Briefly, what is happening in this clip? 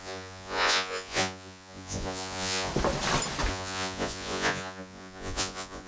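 A knife slitting the packing tape on a cardboard box, with irregular scraping and knocks of cardboard as the box is turned and handled on the bench.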